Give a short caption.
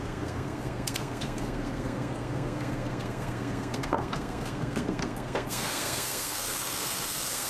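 Water running steadily at a fish-cutting station over a low steady hum, with occasional short knocks as a long knife slices yellowtail fillets on a plastic cutting board.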